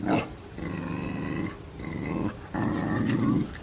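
Dog growling in two long, rough rumbles of about a second each, after one short, sharp, loud sound near the start.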